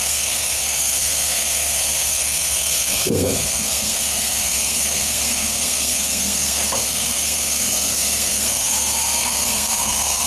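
Tulingan fish heads sizzling steadily in hot oil in a pot as they are sautéed, with a single clank of metal about three and a half seconds in.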